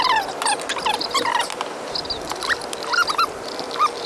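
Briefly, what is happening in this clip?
Small birds chirping over and over in quick, overlapping bursts, with a faint steady hum underneath.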